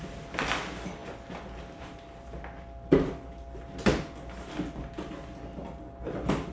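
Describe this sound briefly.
Cardboard box and its packing being handled and pulled apart.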